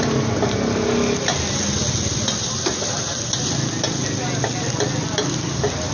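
Beef keema with capsicum and tomato sizzling in oil on a large flat tawa griddle, while a metal spatula scrapes and clacks against the plate in irregular strokes as the mince is stirred and chopped.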